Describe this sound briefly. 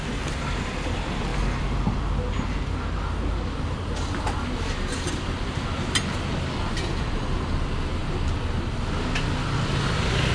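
Steady low rumble of passing street traffic, with a few sharp metallic clicks of a steel spatula on a flat roti griddle.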